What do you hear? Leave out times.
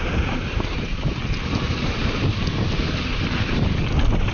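Wind rushing over the microphone of a camera on a mountain bike descending a dirt trail at speed, with the tyres running over the dirt and the bike rattling over bumps.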